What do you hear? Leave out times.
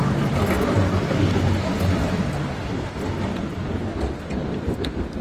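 Busy city street traffic: a steady mix of engines and tyres.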